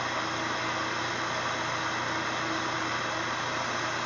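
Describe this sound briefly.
Glassworking bench torch burning steadily: a constant rushing hiss of the flame, with a steady low hum underneath.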